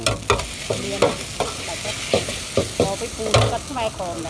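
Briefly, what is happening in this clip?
Noodles frying with egg, beef and vegetables in a hot pan, a metal spatula stirring them: irregular sharp clanks and scrapes against the pan over a steady sizzle.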